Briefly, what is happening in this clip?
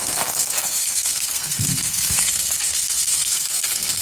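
Steady hiss of rain falling on a rain jacket and tent fabric, with a few soft thumps scattered through it.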